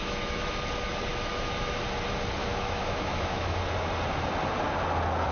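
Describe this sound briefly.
Mercury Cougar's stock exhaust heard at the tailpipe.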